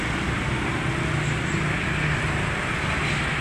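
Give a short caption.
Steady hum of distant road traffic.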